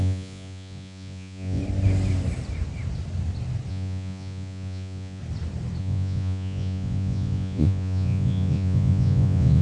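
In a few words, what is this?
animal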